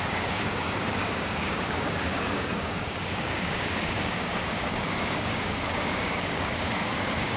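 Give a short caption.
Floodwater rushing steadily over a low spillway and foaming over the rocks below.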